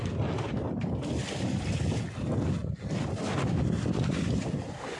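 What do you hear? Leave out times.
Wind buffeting the microphone and sea water sloshing around a small outrigger fishing boat.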